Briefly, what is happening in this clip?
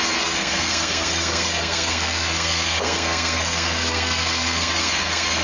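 Chicken and zucchini strips frying in a nonstick pan, a steady hiss over a constant low hum.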